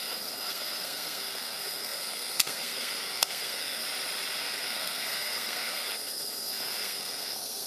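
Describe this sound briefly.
A mini blowtorch on a gas canister burning with a steady hissing rush.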